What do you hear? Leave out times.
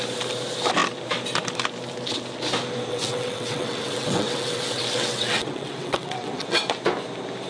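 Knife cutting fruit on a cutting board: irregular knocks and clatter of blade and utensils, over a steady hum.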